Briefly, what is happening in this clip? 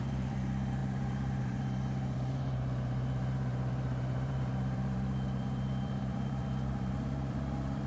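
An old farm tractor's diesel engine running at a steady speed as the tractor is driven, heard from the driver's seat.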